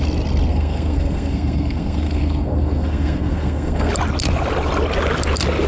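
Steady low wind rumble and lapping water, then, in the last two seconds, several sharp clicks and ticks from a Shimano Stradic spinning reel handled just after a cast.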